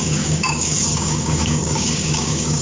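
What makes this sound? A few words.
dishes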